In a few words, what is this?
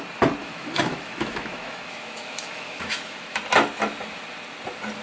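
3D printer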